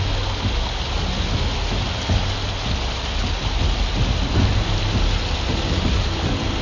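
Heavy rain falling steadily as a dense, even hiss, with a constant low rumble underneath.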